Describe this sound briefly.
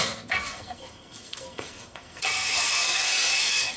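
A hydraulic floor jack being let down under a car: a few knocks.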